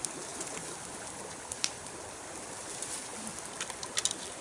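Campfire crackling, with a few sharp pops over a steady background hiss, and a bird's brief low coo about three and a half seconds in.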